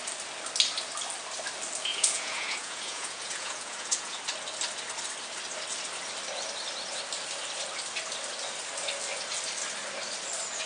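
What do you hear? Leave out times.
Steady rain, with many separate drops dripping off a corrugated roof edge and landing sharply close by on wet ground and puddles.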